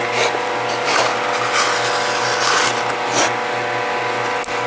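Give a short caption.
A mouse scrabbling on newspaper and against a cardboard tube while a hand handles it.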